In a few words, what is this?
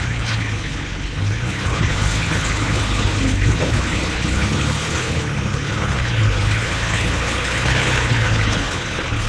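engine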